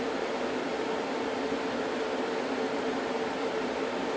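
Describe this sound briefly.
Sun Enterprise 10000 server's cooling fans running with a loud, steady rush of air and a low two-note hum.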